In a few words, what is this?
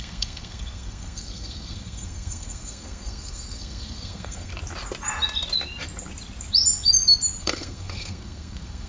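birds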